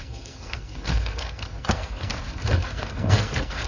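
Range Rover Sport center console trim panel being pulled up by hand: a run of irregular clicks, creaks and light knocks of plastic trim, with a few louder knocks.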